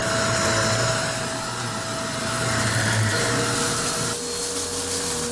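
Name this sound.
vacuum cleaner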